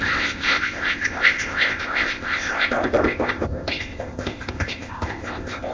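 Fork beating cake batter in a mixing bowl: a steady, rapid scratchy stirring with the tines scraping the bowl.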